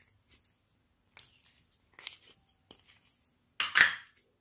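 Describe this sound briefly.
Glossy slime being scooped out of a tub by hand, with scattered sticky clicks and small pops.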